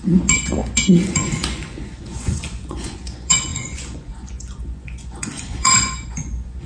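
Cutlery clinking against a dish while pasta is eaten: several sharp, ringing clinks, the loudest about five and a half seconds in.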